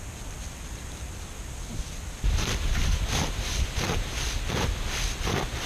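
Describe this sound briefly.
Lightning-pattern hay knife being worked down through a tightly wound round hay bale.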